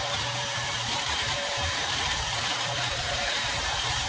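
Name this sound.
hedge trimmer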